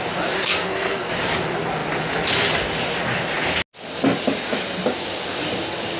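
A metal TV wall bracket and hand tools being handled: a few scattered clicks and knocks over a steady background hiss. The sound cuts out completely for a moment a little past halfway.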